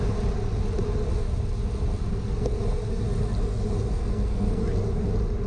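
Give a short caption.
Steady rush of wind over a bike-mounted action camera's microphone at racing speed, with road and tyre noise from the bicycle underneath.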